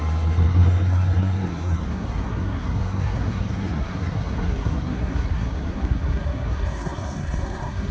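Road traffic on a busy city street: a steady din of passing engines and tyres, with a low engine drone loudest about a half to one and a half seconds in. A thin high whine sounds briefly near the end.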